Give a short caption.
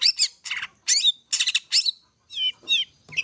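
Long-tailed shrike (cendet) singing: a continuous, fast run of sharp high chirps and twittering notes with only brief gaps.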